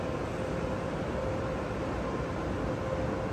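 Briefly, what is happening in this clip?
Tunnel car wash machinery running: a steady rushing noise with a constant hum underneath, even in level throughout.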